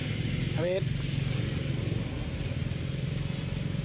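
A short voice-like sound rising in pitch about a second in, then a faint steady low hum.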